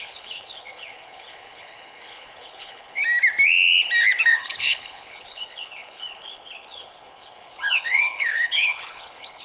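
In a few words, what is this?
songbird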